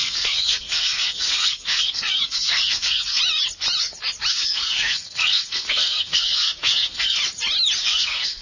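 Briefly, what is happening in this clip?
Bird-luring recording (suara pikat): a dense, unbroken crowd of rapid high-pitched chirps and twitters from many small birds, played to draw wild birds to a trap.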